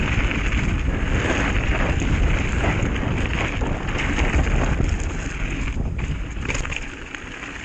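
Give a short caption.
Wind buffeting the camera microphone while a mountain bike rolls fast down a dirt singletrack, tyres crackling over dry leaves and the bike rattling over bumps.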